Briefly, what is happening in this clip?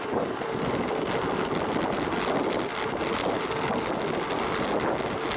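Wind rushing over the microphone of a camera riding along on a moving bicycle, a steady rushing noise.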